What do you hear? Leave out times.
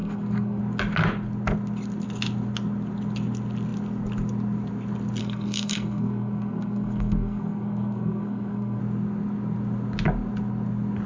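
Scattered crunches and sharp snaps from a paring knife cutting through a ruffed grouse carcass and its thigh joint being cracked, on a plastic cutting board, over a steady low electrical hum.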